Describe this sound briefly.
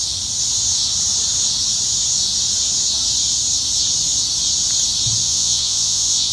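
A chorus of cicadas singing.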